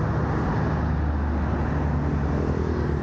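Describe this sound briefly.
Steady road traffic: cars and motorbikes passing in the adjacent bridge lanes, with tyre noise and low engine hums that come and go as vehicles go by.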